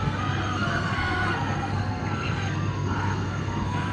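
Steady low drone of an airliner cabin, with wavering, sliding high tones over it.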